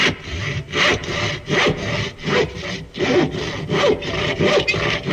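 Rhythmic rasping back-and-forth strokes, like a hand saw cutting wood, at about two to three strokes a second.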